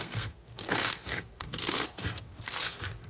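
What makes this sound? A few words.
slime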